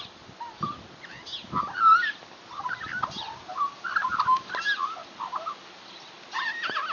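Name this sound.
magpie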